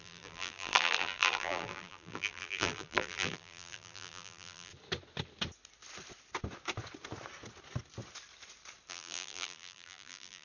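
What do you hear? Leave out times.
Hand tools chopping into hard earth, with irregular strikes and the scrape and crumble of loose dirt.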